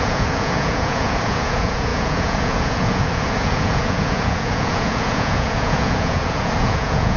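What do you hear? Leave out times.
Steady roar of surf breaking along a sandy beach, with wind rumbling on the microphone.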